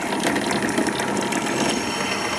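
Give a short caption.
Bench drill press running with a steady motor hum, its twist drill cutting bolt holes into an aluminium gearbox housing, with a couple of short breaks.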